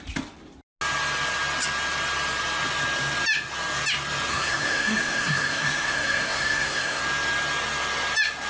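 A hair dryer starts suddenly about half a second in and blows steadily with a thin whistling tone. A small fluffy dog gives a few short, sharp yaps over it, in two quick pairs.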